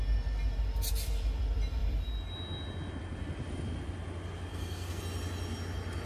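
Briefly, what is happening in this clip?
EMD two-stroke diesel freight locomotives running past with a heavy low engine rumble.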